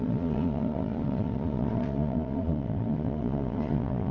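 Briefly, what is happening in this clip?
SMRT C151 metro train heard from inside the carriage as it pulls away from a station, with a steady rumble of wheels on rail. Electric traction motors whine, rising in pitch as the train gathers speed, and there are a few sharp clicks.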